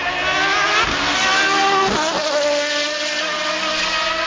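McLaren Solus GT's Judd-derived 5.2-litre naturally aspirated V10 accelerating hard past. Its pitch climbs in each gear, with quick upshifts about a second in, again around two seconds in and near the end. It gets louder over the first second, then holds.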